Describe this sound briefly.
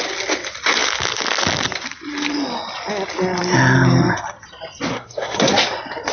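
Plastic-wrapped packages crinkling and crackling in a run of short rustles as they are grabbed off the peg hooks and handled.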